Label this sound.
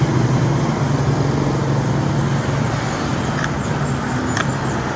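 traffic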